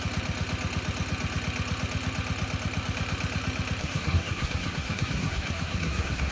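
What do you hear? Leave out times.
Tomo Vinković 821 compact tractor's diesel engine running at a steady speed with an even pulsing beat, driving the mounted orchard sprayer. A few short low rumbles rise over it.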